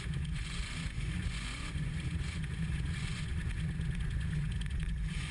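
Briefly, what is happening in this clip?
Demolition derby pickup truck's engine, heard from inside the cab, revved hard up and down over and over.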